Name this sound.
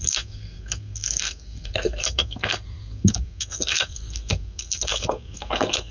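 slime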